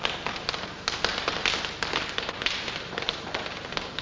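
A rapid, irregular run of sharp clicks and taps, several a second, over a steady hiss.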